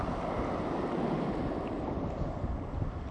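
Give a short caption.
Seawater sloshing and splashing around a waterproof action camera held at the surface in small surf waves, with a low churning rumble.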